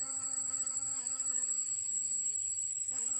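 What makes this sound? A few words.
honeybee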